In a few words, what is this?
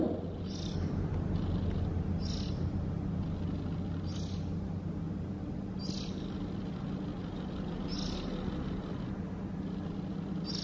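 magpie-robin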